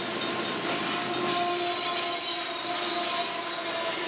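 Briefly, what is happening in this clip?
Well cars loaded with double-stack containers rolling past close by: a steady wheel-on-rail rumble with squealing wheels and a few sharp clacks.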